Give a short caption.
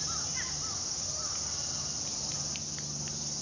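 Cicadas droning in a steady, high, continuous hiss, with faint shouts from players on the pitch.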